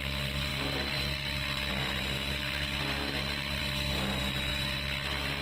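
Radio-controlled helicopter's rotor and motor running steadily in flight, with a constant high whine above the hum.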